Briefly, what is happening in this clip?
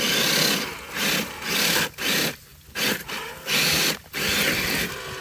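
Electric motor and geared drivetrain of a radio-controlled crawler truck whining as it crawls through mud, the pitch rising and falling with the throttle.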